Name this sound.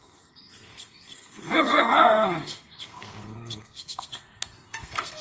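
rooster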